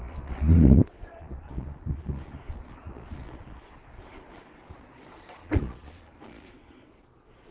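Handling noise and footsteps as a handheld camera is carried up a path and through a front door, with a loud low rumble about half a second in and a short sharp knock about five and a half seconds in.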